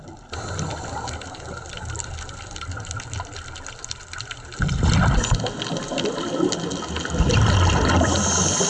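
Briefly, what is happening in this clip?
Underwater sound on a scuba dive: a diver's exhaled bubbles surging and gurgling over and over, with three short high hisses from the regulator.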